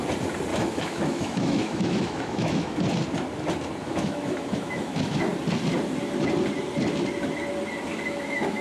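Merseyrail electric multiple unit arriving and passing close by, its wheels clicking rhythmically over rail joints and pointwork. About halfway through a steady high squeal sets in as the train slows to stop.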